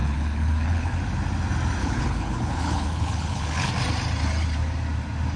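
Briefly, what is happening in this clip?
Old tractor engines running in a low, steady drone.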